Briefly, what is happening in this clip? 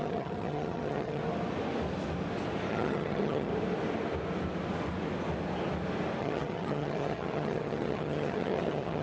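Steady din of a crowd in a large hall, with a drawn-out shout early on and no clear speech.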